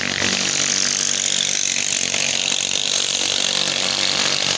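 Small 6-horsepower-class racing boat engines running flat out at high revs in a steady, buzzing drone, over a hiss of rushing water and spray that is strongest in the first couple of seconds.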